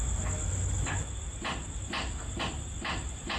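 Steady high-pitched chirring of night insects, with a run of about seven sharp clicks or knocks, roughly two a second, starting about half a second in.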